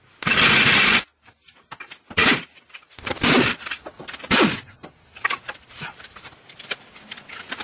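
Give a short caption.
Air impact gun hammering in bursts as it works on the transmission bolts of a BMW E46.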